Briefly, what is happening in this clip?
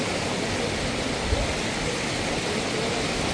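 River water rushing steadily.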